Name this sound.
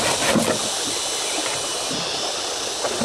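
hand saw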